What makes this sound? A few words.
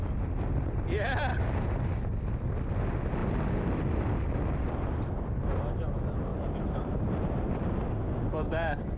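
wind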